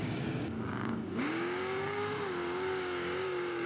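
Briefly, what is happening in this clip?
Big-engined lifted mud trucks revving hard under load, the pitch repeatedly climbing and falling as they are driven through mud.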